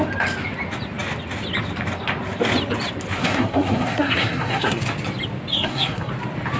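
Hens clucking, with short, scattered calls and a few sharp clicks.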